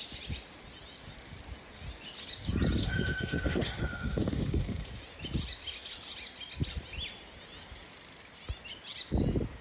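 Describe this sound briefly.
Small wild birds chirping and twittering throughout.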